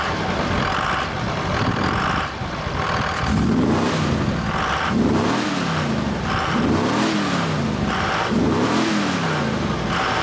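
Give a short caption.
Pickup truck engine idling with a steady low rumble.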